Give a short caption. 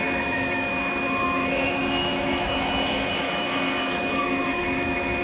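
Shop vacuum running steadily together with a drywall dustless sander on low speed, sanding the painted boat bottom with 60-grit paper; the sander's whine dips and rises again now and then as the pad is worked over the hull.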